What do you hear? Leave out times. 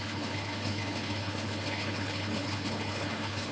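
Boxford metalworking lathe spinning up to speed and running with a steady hum while an insert end mill, used as a boring bar on power feed, bores out a hole in the workpiece.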